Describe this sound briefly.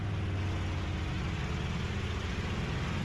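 Loud engines of lifted off-road mud trucks running steadily.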